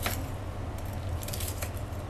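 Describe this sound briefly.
Kitchen knife slicing through crispy pork belly (moo krob) on a wooden cutting board: irregular crunching cuts and sharp knocks of the blade on the board. A steady low hum runs underneath.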